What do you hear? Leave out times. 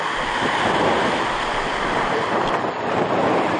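Small sea waves breaking and washing over a pebble beach, with wind buffeting the microphone.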